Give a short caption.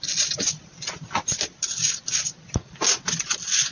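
Rubbing, scraping and light clicks from glued foam-and-plywood hive walls being handled and pinned at the corners.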